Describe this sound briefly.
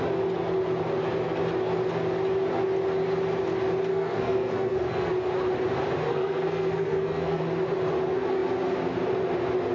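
Formula One car engine running at steady revs, one constant note that barely changes in pitch.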